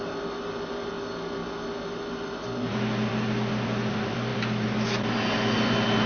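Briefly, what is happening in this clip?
Steady hum of a room heater running, made of several held tones.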